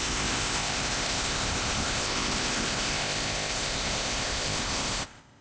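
Television static: a steady hiss of white noise that cuts off suddenly about four and a half seconds in.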